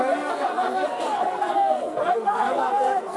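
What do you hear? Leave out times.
Large crowd of men shouting and talking over one another, a dense, unbroken babble of many voices.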